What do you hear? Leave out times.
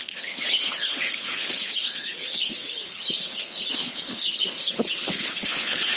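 Kale leaves being snapped off their stalks and handled close up.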